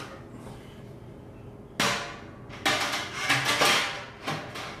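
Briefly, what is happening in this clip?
Stainless steel grain basket and kettle of an Anvil Foundry 10.5 brewing system knocking and scraping together as the basket is lifted out and set back in. The metal clatters come in several short bursts.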